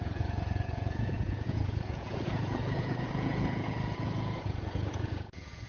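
Single-cylinder engine of a Bajaj Avenger motorcycle running steadily while riding, with road and wind noise over it. The sound drops abruptly and turns quieter near the end.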